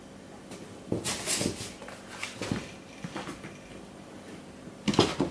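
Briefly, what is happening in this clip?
Burmese kittens scrabbling inside and against a school backpack: bursts of rustling, scratching and small knocks come in several quick clusters.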